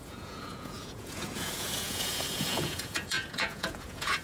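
A soft rustling hiss, then a quick run of sharp metallic clicks and clinks, the first the loudest, as exhaust springs are worked on a snowmobile's exhaust in the engine bay.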